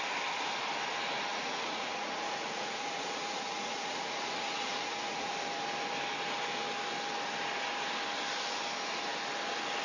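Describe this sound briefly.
Jet airliner engines running steadily: an even rushing noise with a single held whine through it.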